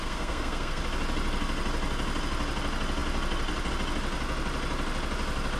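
Bajaj Pulsar NS200's single-cylinder engine idling steadily while warm.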